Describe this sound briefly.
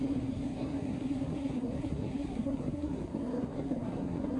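A custom-built F330 quadcopter's brushless motors and propellers buzzing in flight, heard from the onboard camera, their pitch wavering up and down with throttle, over a rush of wind noise.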